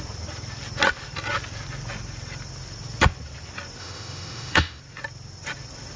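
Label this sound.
wood chopping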